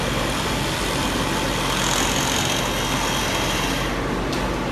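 Oscillating multi-tool running steadily with a flat scraper blade, buzzing as the blade scrapes peeling enamel off painted wooden trim. The higher scraping hiss falls away near the end while the motor's buzz carries on.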